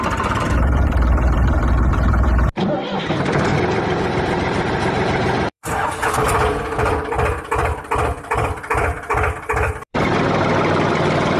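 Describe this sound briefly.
Tractor engine starting.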